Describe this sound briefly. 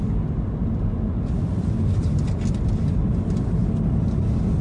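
A car driving on city streets, heard from inside the cabin: a steady low rumble of engine and road noise.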